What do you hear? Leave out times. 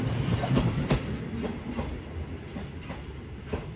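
Express passenger train pulling out, its carriages rolling past with a steady rumble and a rapid clickety-clack of wheels over the rail joints.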